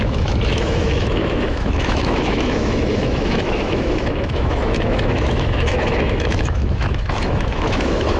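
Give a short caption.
Wind buffeting the microphone of a camera riding along on a mountain bike going fast down a dirt flow trail, mixed with tyre and trail noise.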